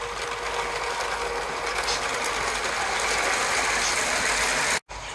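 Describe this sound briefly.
Motorised Lego trains running on plastic track: a steady motor whirr and wheel clatter that grows as a train passes close.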